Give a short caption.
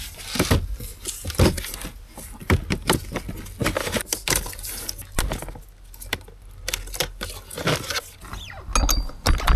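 Plastic parts bags crinkling.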